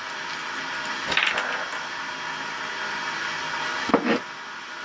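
Small hand tools and wire being handled on a plywood floor: a short rattle about one and a half seconds in and a louder knock a little after four seconds, over a steady fan-like hiss.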